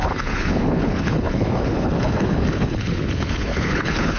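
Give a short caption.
Mountain bike rolling fast down a dirt trail: wind buffeting the microphone and tyre noise over the ground, with frequent small clicks and rattles from the bike on the rough surface.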